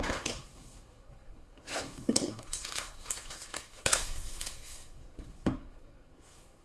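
Packaging crinkling and tearing as a trading-card pack is opened by hand, in a run of short irregular rustles that thin out near the end.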